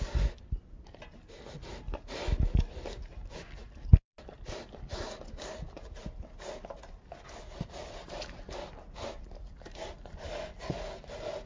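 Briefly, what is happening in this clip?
A dog licking out a stainless-steel food bowl: a quick, irregular run of wet, rasping laps against the metal, with a few sharper knocks of the bowl.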